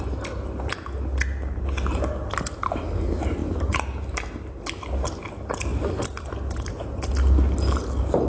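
A person chewing food close to the microphone: a steady run of wet smacking and crunching mouth clicks, over a low rumble that swells and fades.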